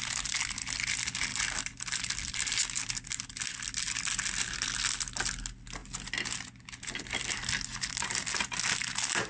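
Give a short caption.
Clear plastic packaging being crinkled and handled as a figure and its base are unwrapped. There are long stretches of dense crinkling.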